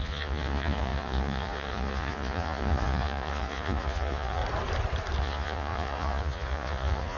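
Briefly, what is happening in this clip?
Wind buffeting the microphone while riding a bicycle, a steady low rumble with scattered small clicks and rattles.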